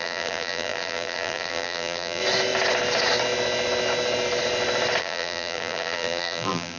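Small lathe motor running with a steady hum while a polishing stone is rubbed back and forth against the steel pivot of a spinning brass clock wheel, about three strokes a second, smoothing the newly filed pivot. The motor and the rubbing stop near the end.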